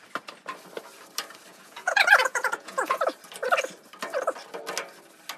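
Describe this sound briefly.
A cloth rag rubbed and wiped over a painted steel panel, with scattered light knocks and clicks of handling.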